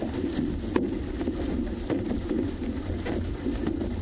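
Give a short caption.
Water rushing along the hull of a six-person outrigger canoe under hard paddling, heard as a steady rough rumble with wind on the microphone.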